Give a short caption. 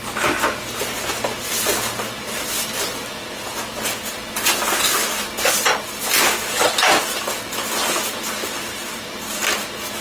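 Gear being rummaged out of a nylon backpack: rustling fabric with scattered knocks and clicks of hard items being handled.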